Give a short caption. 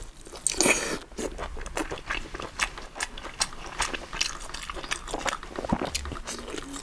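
Close-miked mouth eating sounds: wet chewing, smacking and biting with many sharp clicks, as dark braised pork intestine is eaten.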